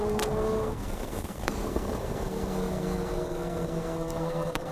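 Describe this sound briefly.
Kawasaki ZX-10R's inline-four engine, fitted with an Austin Racing exhaust, running at highway speed, heard from the rider's seat under heavy wind rush and buffeting on the microphone. The engine note dips and climbs several times as the throttle is eased and opened again.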